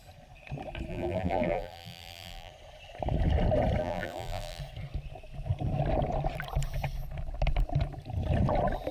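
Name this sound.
scuba bubbles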